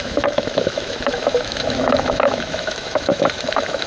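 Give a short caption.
Water sloshing and gurgling around a submerged camera, with many short sharp clicks and knocks scattered throughout.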